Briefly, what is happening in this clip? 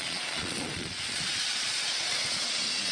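GWR 4-4-0 No. 3717 'City of Truro' working a train.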